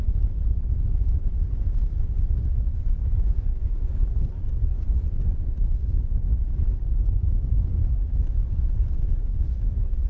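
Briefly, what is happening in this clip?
Steady wind buffeting the microphone of a GoPro Hero7 Black clamped to the stern rail of a sailboat under sail, a constant deep rumble.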